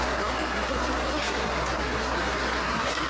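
Steady rushing of a shallow river running over stones, with a brief low thump near the end.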